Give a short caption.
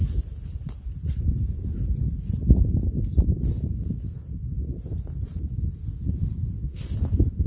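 Gusty low rumble of wind on the microphone, with footsteps and rustling in dry fallen leaves.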